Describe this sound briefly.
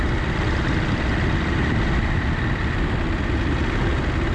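1937 Matchless Model X's big V-twin sidevalve engine running steadily, a loud, even low rumble with no revving or gear changes.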